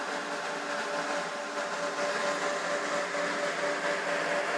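Cooling fans of a Screen Service 2.5 kW TV transmitter running: a steady whir of rushing air with a steady hum beneath it.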